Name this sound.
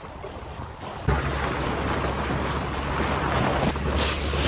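dinghy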